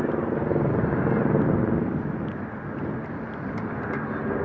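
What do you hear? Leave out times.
An aircraft engine droning overhead.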